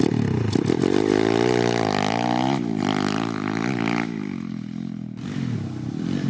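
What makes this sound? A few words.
dirt bike engine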